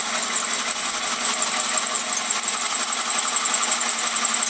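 Cordless drill running steadily, driving a hole saw through a pickup truck's sheet-metal fender to cut the hole for a snorkel.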